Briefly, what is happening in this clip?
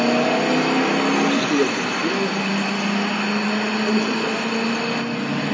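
Motor vehicle engines and road noise.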